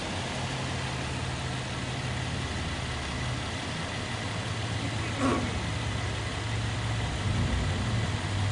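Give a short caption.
A car engine idling steadily.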